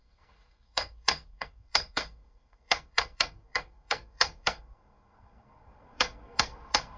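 Claw hammer striking the cylinder head of a Volvo Penta MD17C marine diesel to break it loose for removal. The blows are sharp and come in quick runs of about four a second, with a short pause about four and a half seconds in.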